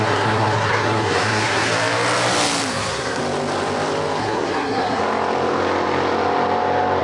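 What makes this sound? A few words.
drag car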